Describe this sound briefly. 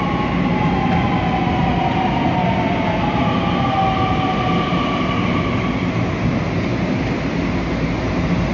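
Nishitetsu electric train at the platform.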